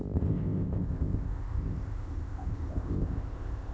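Wind buffeting the phone's microphone: a loud, uneven low rumble with no distinct events.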